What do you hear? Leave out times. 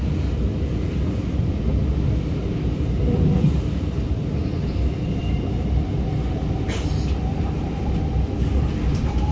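Inside an R151 metro train pulling away and accelerating: a steady rumble of wheels on rail.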